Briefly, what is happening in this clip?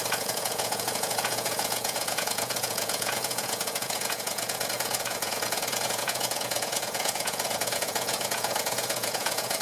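Antique 1930s Doll & Co tin-plate toy mill and hammer running, belt-driven from a model stationary engine. Its tin works and hammer make a fast, continuous, even rattle over a steady hiss.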